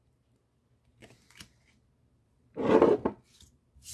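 Handling of Pokémon trading cards on a desk: a few light clicks, then a loud short scuff and knock about three seconds in as the stack of cards is moved and set down, and a brief rustle near the end.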